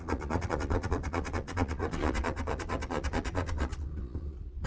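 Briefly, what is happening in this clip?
A coin scraping the scratch-off coating from a paper scratch card in rapid back-and-forth strokes.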